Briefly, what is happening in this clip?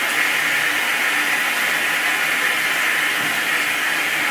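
Water rushing steadily into a top-loading washing machine as it fills for a wash load, a constant even hiss.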